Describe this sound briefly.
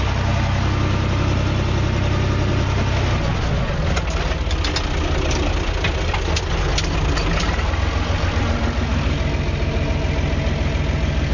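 Universal U445 DT 4x4 tractor's four-cylinder diesel engine running steadily, heard from inside the cab.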